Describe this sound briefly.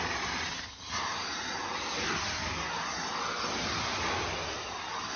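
Carpet extraction stair tool pulling air and water through stair carpet: a steady loud hiss of suction that swells and fades as the wand is pushed and drawn across the treads.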